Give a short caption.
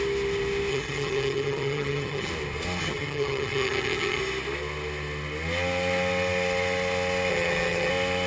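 Mercury 175 hp two-stroke XR2 engine driving a Mercury Sport Jet pump, running under way at a steady pitch.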